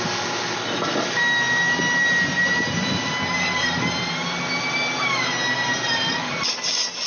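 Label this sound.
wood sanding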